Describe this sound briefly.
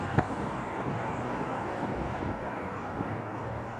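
Steady hum of distant city traffic heard outdoors at night.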